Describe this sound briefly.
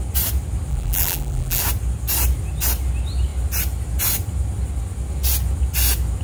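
Aerosol can of enamel spray paint hissing in many short, irregular bursts as a top coat is sprayed onto a mower deck, over a steady low rumble.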